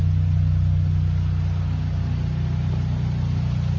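A steady, unchanging low mechanical drone with an even pitch, like a running machine.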